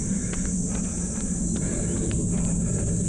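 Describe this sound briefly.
Steady high-pitched drone of summer insects.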